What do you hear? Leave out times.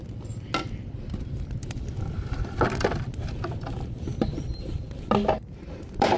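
A small hatchet chopping wood: sharp, irregular strikes, some in quick pairs, over a faint steady background.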